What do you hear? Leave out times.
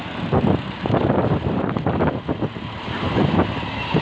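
Motorcycle running along at low speed.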